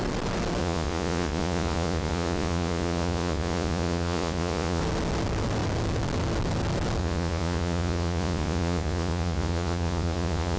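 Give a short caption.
Microlight trike's engine and propeller droning steadily in flight, with loud wind rush over the microphone. The engine's note shifts slightly now and then.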